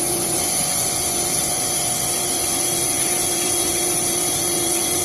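Jones & Shipman Format 1000M CNC cylindrical grinder grinding a spinning part under flood coolant. The wheel, spindle and coolant make a steady even noise with a constant hum that holds unchanged.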